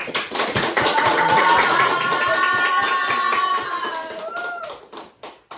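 A small audience applauding in a classroom, with a long high cheer from a voice over the clapping in the middle. The applause dies away near the end.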